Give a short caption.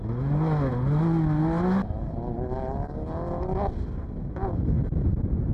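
Off-road race car engines revving hard as the cars accelerate along a dirt course, the engine note climbing and dropping again and again with throttle and gear changes.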